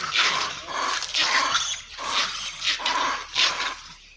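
Monkeys calling in a string of short, harsh cries, two or three a second, with a brief lull near the end: the calls of two males fighting over a female.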